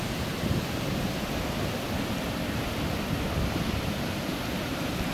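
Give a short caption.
Baltic Sea surf breaking and washing in over shallow sand: a steady rushing noise.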